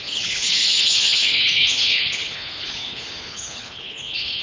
Soundscapes > Nature
Forest atmosphere 003(localization Poland)
rural, atmosphere, ambient, soundscape, Poland, environmental, calm, nature, wild, birdsong, natural, background, European-forest, peaceful, outdoor, birds, ambience, forest, field-recording